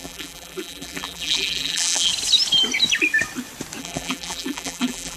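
Horse cantering around a dirt pen: a run of soft, rhythmic hoofbeats. About one and a half seconds in, a sharp click and some high chirps rise over it.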